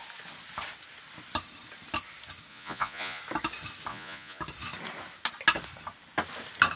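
Kitchen utensils and cookware knocking and clinking irregularly, as in stirring or handling pots during cooking.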